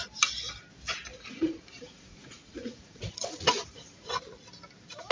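Forged-aluminium non-stick frying pans knocking and clinking against each other and the wire display bin as they are handled, in a scattering of short, irregular knocks.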